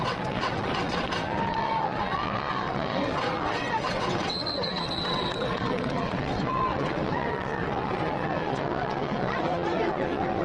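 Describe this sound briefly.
Football crowd in the stands, many voices talking and shouting over each other.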